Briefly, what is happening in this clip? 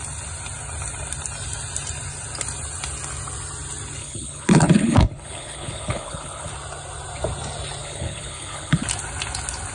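Battered whiting fillets deep-frying in a pan of hot oil: a steady sizzling hiss.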